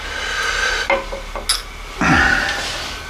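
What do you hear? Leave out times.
A screwdriver clinking and scraping against the metal gearbox parts of a horizontal metal-cutting bandsaw.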